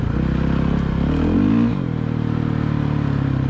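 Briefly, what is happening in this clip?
Dirt bike engine running.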